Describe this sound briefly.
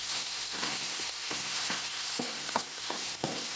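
Pounded spice paste of shallot, garlic, ginger, turmeric and galangal, with lemongrass stalks, sizzling in hot oil in a wok as it is sautéed until fragrant. A wooden spatula scrapes and knocks irregularly against the pan as it stirs.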